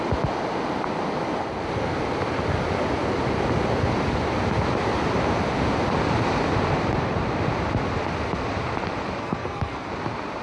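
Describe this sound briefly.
Floodwater rushing in a fast, churning torrent: a steady loud wash of water noise.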